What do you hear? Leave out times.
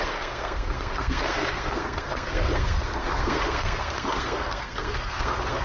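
Small waves lapping and splashing on a pebble lakeshore, with a low rumble of wind on the microphone.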